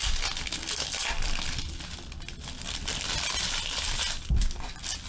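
Foil wrappers of Panini Playoff football card packs crinkling and tearing as they are ripped open and handled, with sharp crackles near the start and a dull thump about four seconds in.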